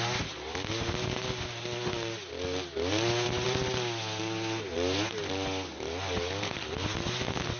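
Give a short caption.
Backpack petrol brush cutter cutting grass, its engine speed rising and falling again and again as it is swung through the grass.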